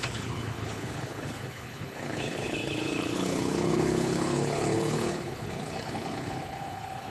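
Street traffic with a steady low rumble. A motor vehicle passes, its engine swelling to its loudest about three and a half seconds in and then fading.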